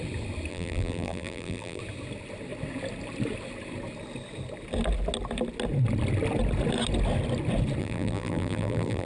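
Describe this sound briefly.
Scuba divers' regulator exhaust bubbles heard underwater.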